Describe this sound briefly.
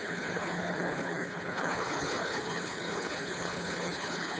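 Sawmill machinery running: a continuous loud din of motors, saws and chain conveyors, with a steady low hum and a few brief knocks.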